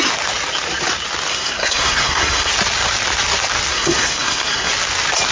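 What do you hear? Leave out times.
Rain pattering on a tent's fabric, heard from inside the tent: a steady hiss dotted with many sharp ticks of single drops and clicks.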